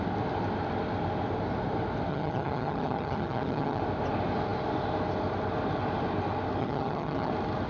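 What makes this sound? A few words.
engine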